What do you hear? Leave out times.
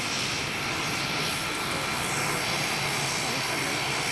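Pilatus PC-9M's Pratt & Whitney Canada PT6A-62 turboprop running steadily at low taxi power as the aircraft taxis, its propeller turning: an even drone with a steady higher whine.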